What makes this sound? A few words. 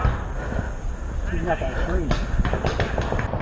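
voices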